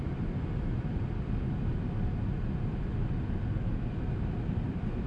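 Airbus A380 cabin noise in flight, heard inside the cabin: a steady, low rush of airflow and engine noise with no changes.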